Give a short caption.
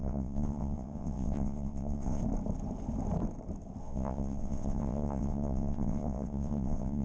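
Mountain bike clattering downhill over rough dirt trail: a continuous irregular rattle and knocking of chain, frame and tyres over roots and stones.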